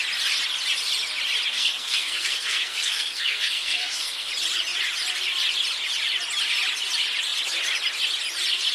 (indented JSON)
{
  "title": "CENA LIBERA/grande discussion avant l'hiver - Grande discussion avant l'hiver",
  "date": "2012-01-15 12:25:00",
  "latitude": "52.48",
  "longitude": "13.34",
  "altitude": "44",
  "timezone": "Europe/Berlin"
}